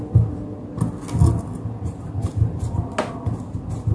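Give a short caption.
Hand screwdriver turning a small screw to fasten a circuit board to a PVC bracket. There is uneven rubbing and handling noise with a few sharp small clicks.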